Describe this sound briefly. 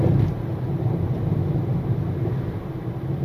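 A car driving.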